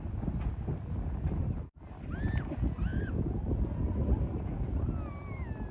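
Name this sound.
wind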